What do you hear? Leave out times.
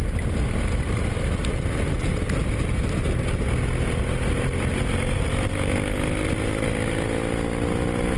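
Motorcycle engine running while riding, under heavy wind noise on the microphone.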